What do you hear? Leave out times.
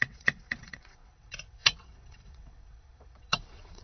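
A spoon clicking and scraping against a food container while eating, in scattered sharp clinks.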